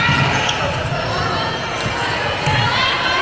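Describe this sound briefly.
A futsal ball being kicked and bouncing on a wooden indoor court, repeated knocks echoing in a large hall, with players' voices calling out on court.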